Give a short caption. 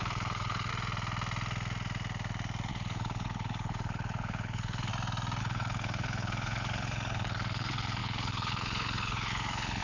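Small single-cylinder diesel engine of a walk-behind power tiller running steadily under load as its rotary tines churn the soil.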